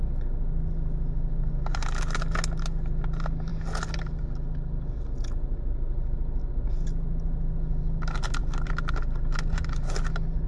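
Two bouts of crunching and crackling, each a couple of seconds long, over a steady low hum in a car's cabin.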